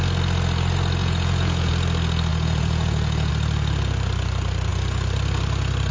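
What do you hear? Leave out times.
John Deere 5045D tractor's three-cylinder diesel engine running hard under load as the brick-laden tractor and trolley strain to climb out of deep mud.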